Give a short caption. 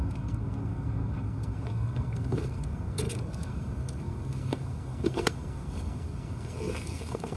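Steady low rumble of road traffic, with irregular clicks and metallic rattles of gear being handled close to the microphone.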